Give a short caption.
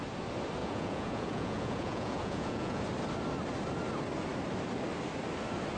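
Ocean surf: a steady wash of breaking waves.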